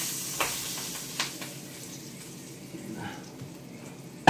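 Floured beef stew chunks dropped into a pan of hot oil, sizzling loudly at first and fading over a couple of seconds, with a few light clicks. A sharp loud knock comes near the end.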